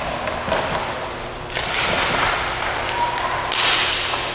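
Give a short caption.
Roller hockey play: sticks slapping and scraping the sport-court floor and the puck being hit in a scramble, several sharp swishing slaps.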